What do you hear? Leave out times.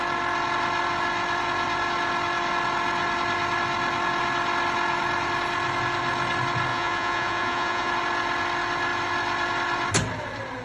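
Metal lathe running at a steady speed with a whine of several steady tones as it centre-drills an aluminium bar.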